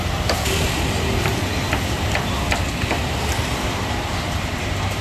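Steady low rumble of the street surroundings, with scattered light clinks of a metal ladle against a steel wok as soup is scooped out.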